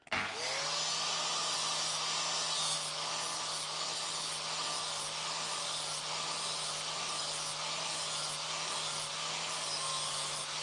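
Makita angle grinder with an 80-grit flap disc spinning up about half a second in, then running with a steady whine while grinding a steel lawn mower blade clamped in a vise, flattening off the nicked edge.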